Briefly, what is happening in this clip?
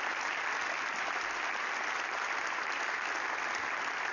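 Concert audience applauding steadily.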